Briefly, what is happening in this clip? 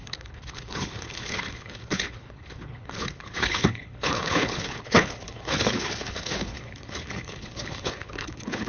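Crinkling and rustling of things being handled, with scattered sharp clicks and knocks.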